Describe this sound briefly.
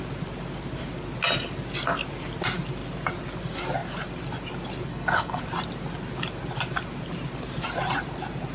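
Wooden spoon stirring a thick, wet banana-and-butter cake batter in a stainless steel saucepan.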